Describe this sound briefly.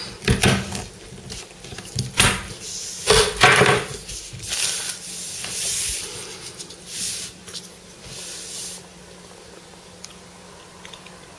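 Plastic spring-loaded pop-up animal toys snapping and clattering on a tabletop: sharp clicks and knocks, some single and some in quick runs, grouped in bursts with short quiet gaps between.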